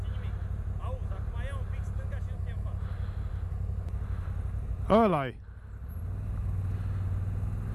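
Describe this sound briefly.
CF Moto 1000 ATV's V-twin engine running at low throttle as the quad crawls through a deep, narrow gully.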